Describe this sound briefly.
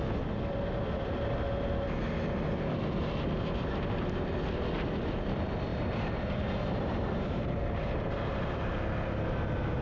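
ATV engine running steadily under way, with wind buffeting the microphone.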